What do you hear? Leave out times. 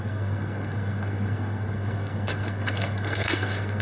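Unpacking handling noise from a boxed LED magnifier lamp: plastic wrap and foam packing crinkling and rustling, with scattered sharp clicks and knocks of the lamp's plastic parts.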